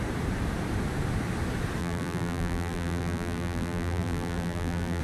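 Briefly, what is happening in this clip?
Steady, even rush of surf breaking on a sandy beach.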